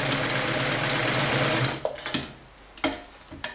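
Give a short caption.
Freshly overhauled vintage Sears Kenmore sewing machine running steadily, sewing a multi-zigzag stitch through denim.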